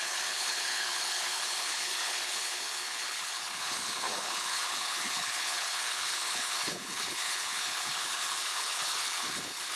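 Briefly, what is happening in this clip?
A handheld power tool running steadily and cutting into an alileng (top shell) to open it into a horn, its whine shifting slightly in pitch as the load changes, with a gritty grinding noise over it.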